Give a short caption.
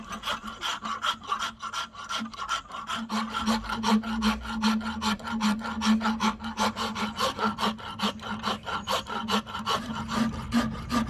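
A coarse steel wood rasp shaping a Siamese rosewood axe-handle blank, with a quick, steady run of back-and-forth scraping strokes.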